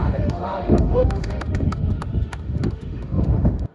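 Voices calling out over a steady low rumble, with a run of sharp clicks through the second half. The sound cuts off suddenly at the end.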